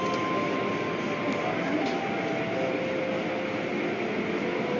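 Steady rumble and wash of an automatic car wash tunnel running, its cloth curtains and brushes working over a car, heard through the viewing-corridor windows.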